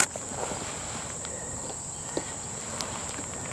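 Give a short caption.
Steady high-pitched insect trill with no let-up. Four short, sharp clicking bursts stand out above it.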